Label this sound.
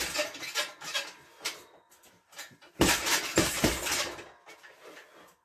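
heavy bag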